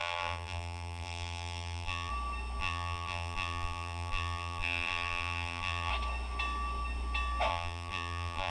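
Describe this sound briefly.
Sound-decoder steam locomotive (SoundTraxx Tsunami2) in an HO model.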